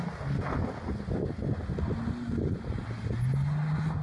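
Mercedes-Benz ML350 SUV's V6 engine pulling under throttle as it drives off through snow, its note shifting in pitch and settling near the end, with wind buffeting the microphone in short thumps.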